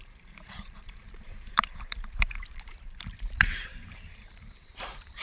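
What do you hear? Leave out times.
Sea water sloshing and splashing against a waterproof action-camera housing bobbing at the surface.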